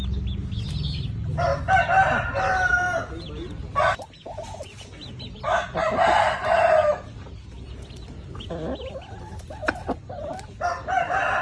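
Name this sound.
rooster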